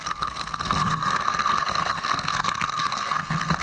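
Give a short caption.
Heavy water spray pouring down and splashing onto a steel ship's deck, a loud steady rush with many small sharp knocks in it.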